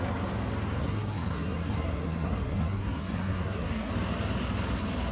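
Tiger I tank driving on its tracks, its engine running loud and steady with a deep rumble.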